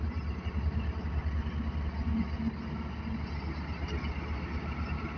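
Caterpillar 12G motor grader's six-cylinder diesel engine running steadily as the grader moves along levelling soil with its blade.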